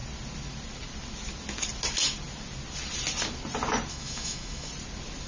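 Paper cards and a leaflet being handled: faint rustling and light taps, with one sharp tap about one and a half seconds in.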